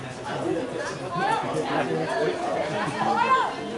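Several people talking over one another near the microphone, with one voice rising louder a little after three seconds in.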